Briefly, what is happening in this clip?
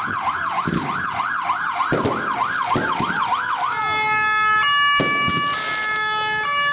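Fire engine sirens sounding together and cycling through their tones: a slow rising wail, a rapid yelp, and a stepping two-tone hi-lo pattern, with two sirens overlapping at times.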